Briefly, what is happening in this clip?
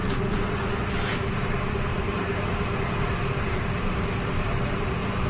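Steady motor hum with a fixed tone, mechanical and unchanging.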